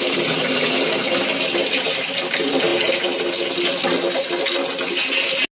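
Water running from a plastic tap in a thin stream into a partly filled plastic bucket, a steady splashing hiss that cuts off abruptly about five seconds in.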